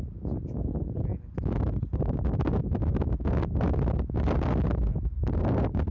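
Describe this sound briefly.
Loud, gusty wind buffeting the camera's microphone: a low rumble that surges and dips irregularly.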